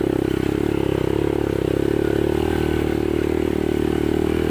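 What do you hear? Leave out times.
Motorcycle engine running at a steady, low speed while riding slowly over a rocky dirt trail, with clatter from the bike jolting over the stones.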